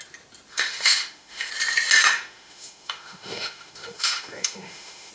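Metallic clicks and clacks as a Citadel Boss 25 semi-automatic 12-gauge shotgun is handled, its metal parts knocking together about half a dozen times, loudest about one and a half seconds in.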